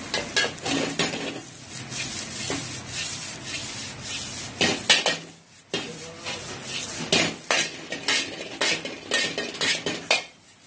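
A metal ladle repeatedly scrapes and clanks against an iron wok as fried rice is stir-fried and tossed, over a steady sizzle. Twice the noise drops away briefly, a little past the middle and near the end.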